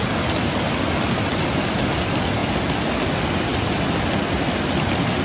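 Steady rush of fast-flowing muddy floodwater.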